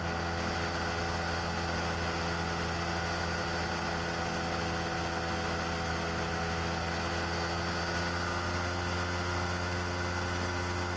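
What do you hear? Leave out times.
The pusher engine and propeller of a Ramphos amphibious microlight trike running steadily in flight, with a constant drone of engine tones over a rush of air.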